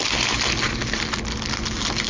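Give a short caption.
Foil Topps Chrome card-pack wrappers crinkling and crumpling in the hands, in irregular crackles, as packs are opened.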